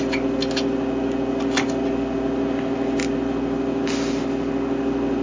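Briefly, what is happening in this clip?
A steady hum throughout.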